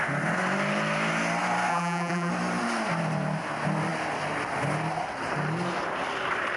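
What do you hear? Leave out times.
Renault Clio rally car's engine revving hard, its pitch rising and falling again and again as the car is thrown through a tight course.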